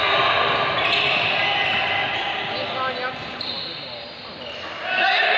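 A handball bouncing on a sports-hall floor during play, with players' and spectators' shouting voices echoing in the large hall; the shouting grows louder near the end.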